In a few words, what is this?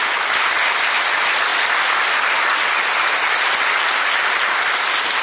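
applause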